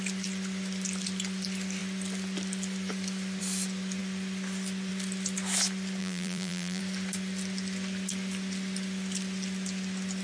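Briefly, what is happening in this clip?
Mukbang eating sounds: scattered small clicks and smacks of chewing and of a roti John being torn by hand on its paper wrapper, over a steady hum.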